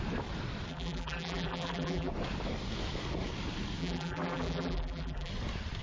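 Strong wind buffeting the microphone of a mountain bike's action camera, a steady low rumble. A few short clatters come through it as the tyres roll over the wooden boardwalk planks.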